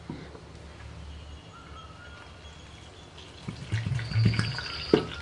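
Water poured from a terracotta clay bottle into a small steel pan of dry flour and jaggery, starting about three seconds in, with a sharp knock near the end.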